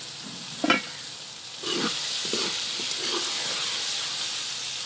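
Curry of mustard-green stalks and potatoes sizzling in an aluminium karahi, frying down in its own juices near the end of cooking. A metal ladle stirs and scrapes against the pan several times, and the sizzle gets louder about one and a half seconds in.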